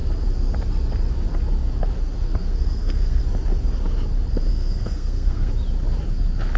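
Insects chirring in a steady high band that pulses in short runs, over a low steady rumble, with scattered faint ticks.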